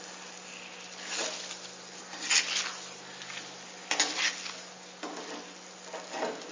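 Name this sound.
stirring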